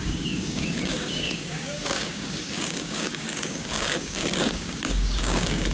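Footsteps on a paved path, a scattering of irregular light steps and scuffs, with a steady low rumble coming in about four and a half seconds in.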